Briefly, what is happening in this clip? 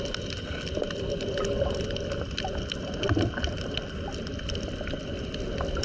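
Muffled underwater sound picked up by a submerged camera moving over a coral reef.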